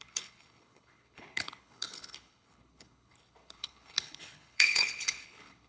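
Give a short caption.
Small hard-plastic clicks and sticky crackles as fingers handle and pry apart a toy clock filled with clear slime.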